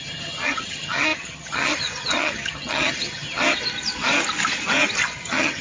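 Short animal calls, repeated steadily about twice a second throughout.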